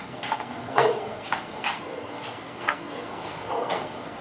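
Rechargeable AA cells clicking and knocking as they are pushed one by one into the battery compartment of a Shanny SN600N speedlite: about six separate sharp clicks, roughly a second apart.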